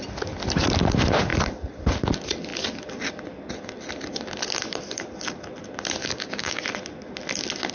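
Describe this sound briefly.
Foil wrapper of a Pokémon trading card booster pack being torn open and crinkled, in irregular bursts of tearing and rustling.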